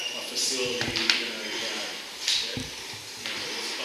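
Speech: a person talking in a meeting room, with a few light knocks.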